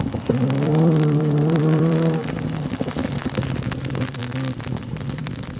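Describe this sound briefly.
Rally car engines at full throttle on a stage: the revs climb and drop several times in quick succession early on as the car shifts up through the gears.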